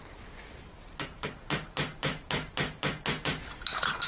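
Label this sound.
hammer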